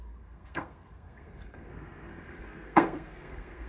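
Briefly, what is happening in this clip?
Glassware and kitchen things clinking and knocking while a drink is made.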